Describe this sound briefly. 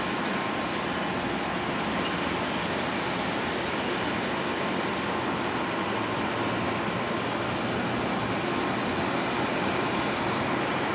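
Twin rear-mounted turbofan engines of a regional jet at takeoff power, a steady rushing jet noise as the plane lifts off and climbs away.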